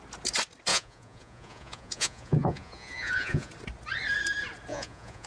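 Duct tape being pulled and torn off the roll in a few quick, sharp rips, then a couple of short, high squeaks.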